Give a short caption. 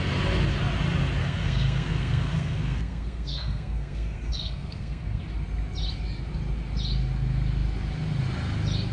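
Steady low motor hum.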